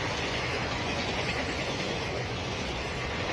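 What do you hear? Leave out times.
Passenger coaches of an express train passing close by at speed: a steady rush of steel wheels rolling on the rails.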